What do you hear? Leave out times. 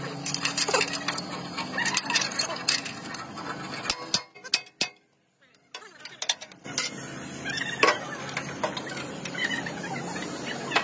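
Hammer blows on a steel truck frame: sharp metallic strikes.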